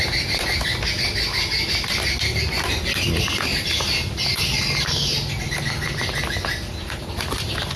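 Plastic packaging crinkling and crackling in irregular little snaps as a foil-like anti-static pouch is pulled out of a plastic courier mailer and handled.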